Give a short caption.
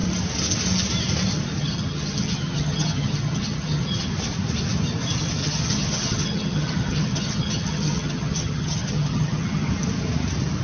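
Steady outdoor ambience.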